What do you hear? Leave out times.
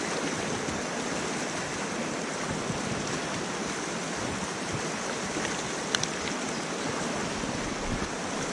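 Rapids of a rocky mountain trout stream rushing steadily.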